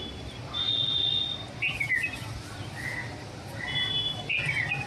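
Birds calling: a held whistled note, then several short chirps and brief notes.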